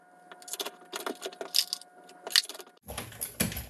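Light metallic clicking and clinking as 9mm brass cases and bullets are handled and fed through a Dillon 550C progressive reloading press.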